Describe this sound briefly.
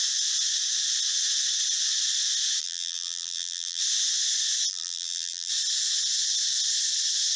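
Cicada calling: a loud, steady, high-pitched buzz.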